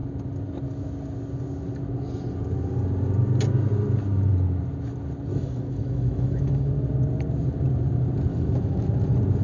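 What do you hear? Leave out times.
Car engine and tyre noise heard from inside the moving car, with a steady hum underneath.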